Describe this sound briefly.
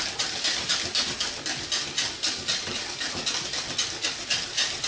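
Wire whisk beating oatmeal pancake batter briskly against the sides of a plastic mixing bowl.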